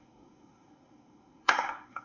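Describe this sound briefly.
Flour dumped from a small bowl into a mixing bowl.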